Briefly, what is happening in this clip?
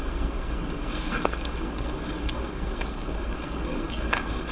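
Small metal clicks and clinks as a metal tool is handled and fitted against a padlock's lock cylinder.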